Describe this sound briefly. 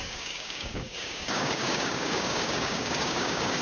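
Storm wind and driving rain buffeting the microphone.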